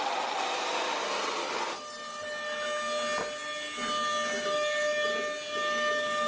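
CNC router spindle running with a steady high whine. For about the first two seconds the bit is heard cutting into the wood, a rough hiss over the whine.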